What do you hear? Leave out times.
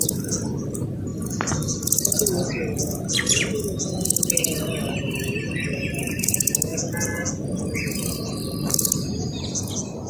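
A grasshopper stridulating.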